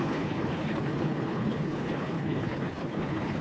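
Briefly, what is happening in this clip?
Steady loud rumble and roar inside the flight deck of a Boeing 747-217B rolling on the ground, with engine noise mixed with the rumble of the wheels on the runway.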